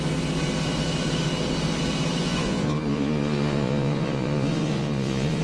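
Engine-driven circular sawmill blade cutting black locust, with the engine running steadily underneath. The cutting noise stops about three seconds in, leaving the engine and the freewheeling blade running.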